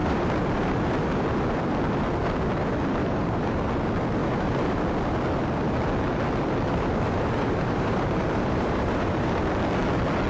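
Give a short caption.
Honda NC750 motorcycle riding at a steady cruising speed, heard as a loud, even rush of wind and road noise on the bike-mounted camera's microphone.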